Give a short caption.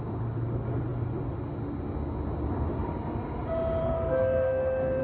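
Singapore MRT Circle Line train accelerating through a tunnel, heard from inside the leading car.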